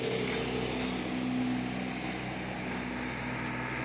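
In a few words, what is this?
engine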